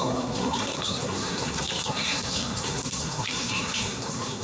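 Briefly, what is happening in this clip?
A metal spoon cutting into a soft, wet sweet corn pudding and scooping a piece off the plate.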